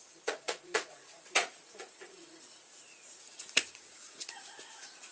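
A few sharp, short clicks: three in quick succession about half a second to a second in, another soon after, and a louder one near four seconds. Under them are faint bird calls.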